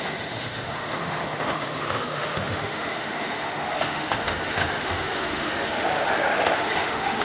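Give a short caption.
Triang R52 Jinty 0-6-0 tank model locomotive running on OO gauge layout track.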